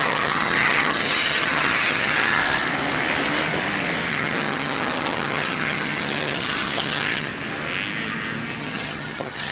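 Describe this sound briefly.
Several motocross bikes' engines revving, rising and falling in pitch as they ride the track.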